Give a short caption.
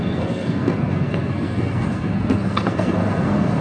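Steady outdoor background rumble with a low hum, broken by a few short sharp clicks.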